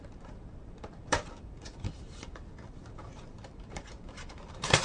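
A cardboard Funko Pop! box being opened by hand: scattered clicks and rustling of card, with a sharp snap about a second in and a louder one near the end.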